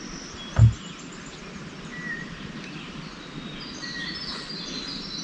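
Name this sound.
river ambience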